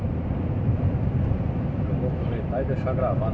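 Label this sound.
truck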